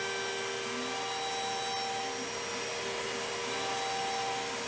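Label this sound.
CNC router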